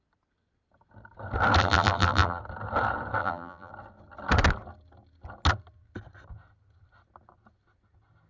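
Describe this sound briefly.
Scraping and rubbing against a body-worn camera, with sharp knocks, while the wearer moves between cover.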